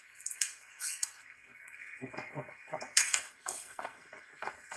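A ladle stirring vegetables in an aluminium pot, knocking and scraping against the pot's side in a string of short clinks. The sharpest knock comes about three seconds in, followed by a quick run of smaller ones.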